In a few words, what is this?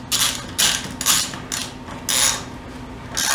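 ratchet wrench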